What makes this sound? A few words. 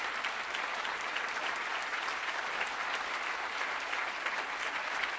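applause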